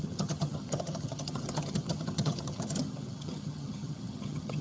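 Typing on a computer keyboard: a quick run of key clicks for about three seconds, then only a few stray clicks.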